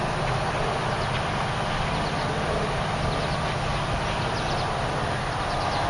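Steady outdoor background noise with a low hum underneath. Several times it is broken by quick clusters of faint, high chirps or ticks.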